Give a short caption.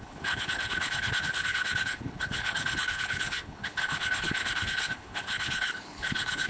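A valve being hand-lapped into its seat in a small air-cooled engine's cylinder head.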